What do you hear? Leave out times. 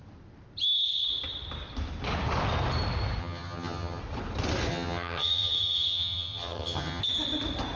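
Dodgeballs being thrown, hitting players and bouncing on a hardwood gym floor, with players shouting, echoing in a large sports hall.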